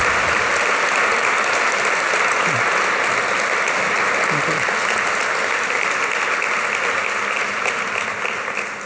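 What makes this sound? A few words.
audience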